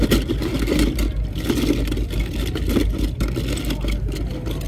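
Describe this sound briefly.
Loose die-cast toy cars clattering and clicking against each other as they are rummaged through by hand, over a steady low rumble.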